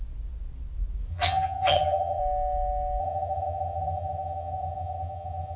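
Two-tone doorbell chime, a ding-dong: a higher note then a lower one half a second apart, about one and a half seconds in, both ringing on and slowly fading.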